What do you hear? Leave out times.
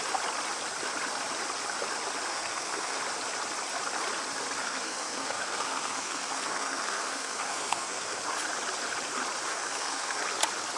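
Water running over rocks, a steady rushing sound, with a few light clicks.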